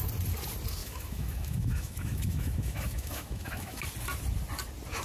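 Doberman panting, over a steady low rumble.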